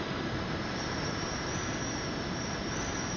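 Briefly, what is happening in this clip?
Onboard sound of a Raptor FPV model plane's electric motor and propeller running steadily in flight: a high whine over a dense rushing noise.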